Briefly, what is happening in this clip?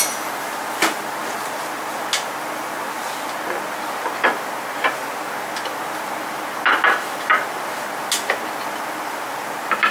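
Wooden slatted top panels of a Snow Peak IGT Slim table being lifted and stacked by hand: scattered light wooden clicks and knocks, some in quick clusters of two or three.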